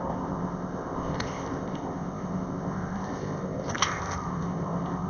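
A hooked mangrove snapper splashing at the surface of shallow water as it is reeled in on a spinning reel, with a sharp splash about three and a half seconds in. A low steady hum that shifts in pitch a couple of times runs underneath.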